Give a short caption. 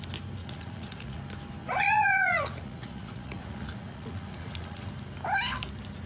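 Kitten crying with high meows while it eats dry kibble.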